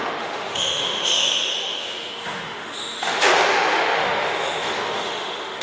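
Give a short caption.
Squash rally.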